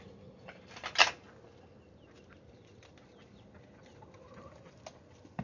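A sharp knock about half a second in and a short dull thud near the end, with a quiet background between them.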